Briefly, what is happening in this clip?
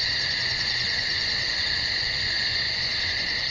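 A steady high chorus of night insects trilling.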